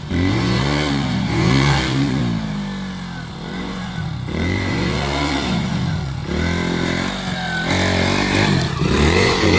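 Motorcycle engine revved up and down over and over as the bike struggles for grip climbing over a pile of cut branches, the revs coming in quicker, choppier blips near the end.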